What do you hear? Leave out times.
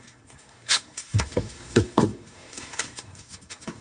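Hand-work handling noise.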